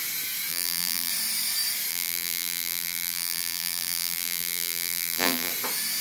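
Small infrared hand-sensor toy helicopter hovering: its tiny electric motors and rotors give a steady high whine and hiss that steps up and down in pitch a few times as the motor speed changes.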